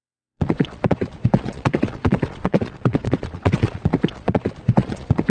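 Hoofbeats of horses at a gallop, a quick run of sharp strikes in loose clusters that starts about half a second in and carries on.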